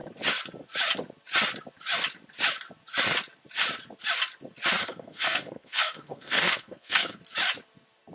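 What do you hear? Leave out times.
Carriages of a Silver Reed SK830 knitting machine sliding along the needle bed.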